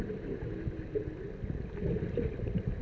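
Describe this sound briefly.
Muffled underwater water noise, a steady crackling wash with little high end.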